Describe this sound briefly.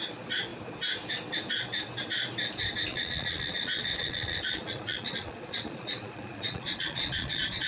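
Night chorus of frogs and insects.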